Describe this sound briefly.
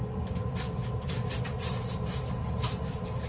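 A wooden spoon stirring onion soup in an enamelled cast-iron pot.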